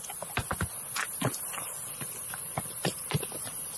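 Footsteps and light knocks of boots on a pile of stones and leaf-littered ground: about a dozen short, irregular clicks and taps.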